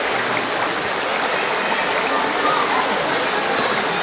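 Shallow stream water running steadily over a stony bed close to the microphone: an even, unbroken rush.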